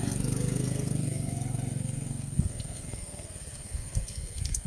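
A small engine running with a steady low hum, which cuts off about two and a half seconds in. Irregular low thumps follow.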